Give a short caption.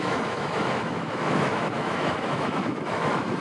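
City street traffic noise.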